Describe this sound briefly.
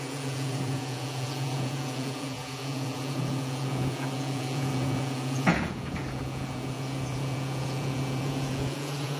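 Diesel engine of a heavy machine idling steadily, with a few sharp knocks.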